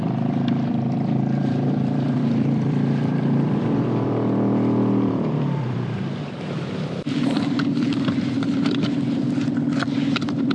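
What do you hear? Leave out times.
A small motor driving the fishing kayak, running with a steady hum.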